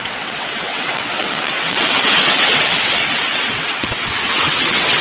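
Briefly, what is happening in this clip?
Small waves breaking and washing over a rocky, pebbly shore, with wind buffeting the microphone.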